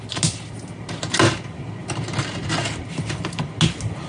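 Felt-tip marker colouring in letters on a paper sheet: faint scratching strokes with three sharp clicks, the loudest about one and a half seconds in.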